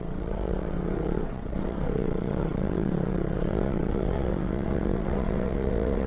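KTM Duke 200's single-cylinder engine running at low, steady revs, heard from on board the bike as it picks its way along a rough dirt trail.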